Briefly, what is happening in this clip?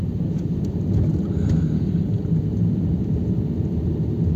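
Steady low rumble of a car's engine and tyres heard from inside the cabin while driving slowly over a rough dirt road, with occasional knocks from bumps.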